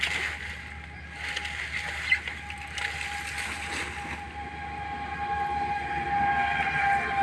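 Feet sloshing through shallow muddy water, several wading steps in the first half. Beneath them a steady distant tone holds throughout and grows louder toward the end.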